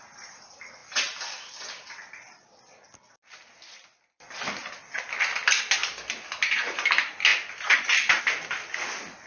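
Irregular scraping and rustling of hands-on installation work, with a brief drop almost to silence about three and a half seconds in, then denser scraping.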